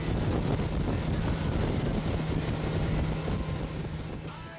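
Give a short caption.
A boat's engine running at a steady cruising speed, with wind buffeting the microphone and water rushing past the hull.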